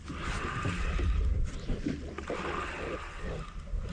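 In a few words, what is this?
water lapping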